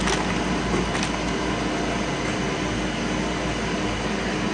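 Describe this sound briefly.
Wire brush-filling machine punching steel wire tufts into a wooden brush block.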